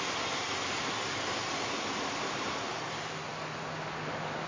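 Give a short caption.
Buses idling at a bus stand.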